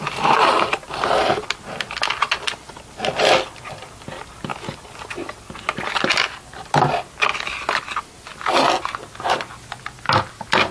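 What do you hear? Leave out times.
Hard plastic motorcycle fender and taillight parts being handled and pried apart.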